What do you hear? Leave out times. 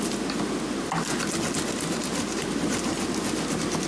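Wooden rolling pin rolling sesame-sugar brittle mixture flat between greased plastic sheets: faint crinkling and light ticking.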